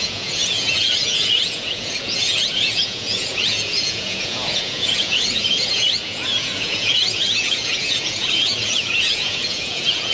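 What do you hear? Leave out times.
Many caged finches singing and calling at once: a dense, overlapping chorus of quick high chirps and short trills that never lets up.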